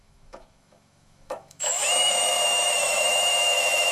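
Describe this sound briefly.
Power drill drilling out spot welds in a car body's sheet steel, running with a steady whine in three bursts.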